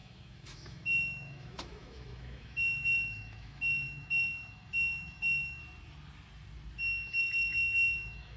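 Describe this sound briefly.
LG front-loading washing machine's control panel beeping: short, high beeps, singly and in quick runs, as the program dial is clicked round through its settings. The beeps show that the machine's button sound has been switched back on.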